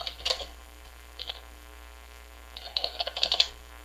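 Computer keyboard typing, faint: a quick run of keystrokes at the start, a couple around one and a half seconds in, and another run about three seconds in.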